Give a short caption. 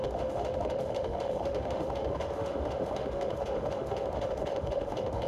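Electric sewing machine running steadily, stitching through sew-on Velcro tape and fabric.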